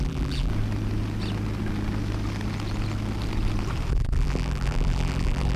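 A steady low hum like an engine running, with a few faint high chirps in the first second and a half and a brief low thump about four seconds in.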